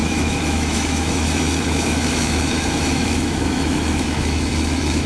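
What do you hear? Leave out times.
Diesel engines of a Caterpillar 12K motor grader and a Caterpillar CS533 single-drum soil compactor running as they work.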